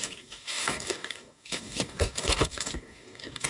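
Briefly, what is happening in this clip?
Hands handling a cardboard trading-card box and its packaging on a tabletop.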